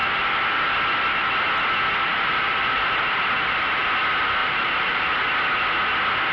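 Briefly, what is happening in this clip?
Model aircraft's motor and propeller heard from on board: a loud, steady drone with a high whine over a rush of wind noise, holding nearly constant pitch through the whole flight pass.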